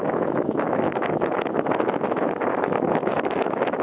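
Wind blowing across the microphone: a loud, steady rushing noise.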